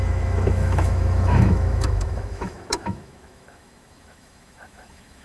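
Open safari vehicle's engine running as it drives, a low rumble that fades away about halfway through. A couple of sharp clicks follow, then quiet outdoor ambience.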